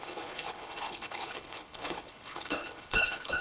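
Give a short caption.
Metal wire whisk beating a wet chocolate mixture of butter, cocoa and milk in a bowl: a steady run of quick scraping clicks of the wires against the bowl.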